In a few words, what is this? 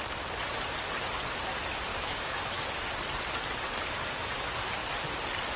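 rain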